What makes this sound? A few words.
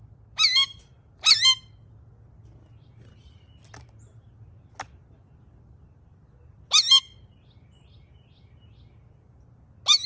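blue jay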